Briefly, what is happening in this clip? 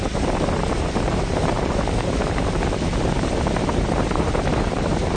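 Steady wind noise on the microphone of a moving boat, over a motorboat engine running steadily and rushing water.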